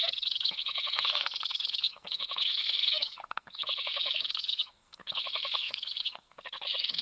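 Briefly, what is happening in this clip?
Young black storks on the nest calling.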